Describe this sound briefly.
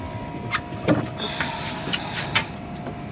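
Steady hum of a fishing boat's machinery with constant tones, broken by a few short sharp clicks and knocks as a large striped bass is handled on deck and clipped onto a lip-grip scale.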